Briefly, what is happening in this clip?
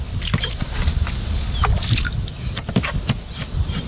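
A knife scraping over a snook's skin in a run of short, irregular strokes as the fish is scaled and cleaned, over a steady low rumble.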